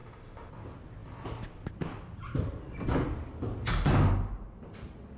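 A room door being opened and shut, with a few sharp clicks and knocks and then a louder thud about four seconds in.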